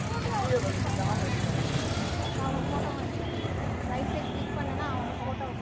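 Busy street-market background: scattered voices talking, over a steady low rumble of road traffic.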